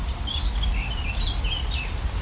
The nightingale's perspective, The Wet Triangle, Brehmestraße, Berlin, Germany - Windy afternoon, soft poplar leaves and a very heavy train
The lazy end of the afternoon, warmish and breezy. A single sparrow chirps, there a snatches of lesser whitethroat and blackcap, but most birds are quiet. A very heavy train passes.